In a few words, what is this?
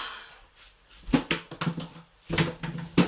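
coat hooks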